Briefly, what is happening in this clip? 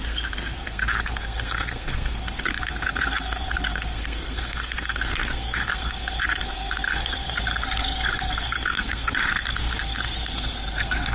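Underwater sound picked up by a submerged camera: dense, irregular crackling and clicking, over a steady thin whine and a low hum.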